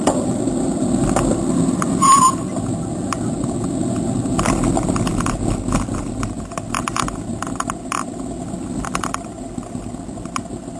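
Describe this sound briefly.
Low rumbling road and wind noise from a moving bicycle.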